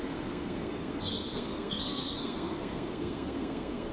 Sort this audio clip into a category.
Soundscapes > Nature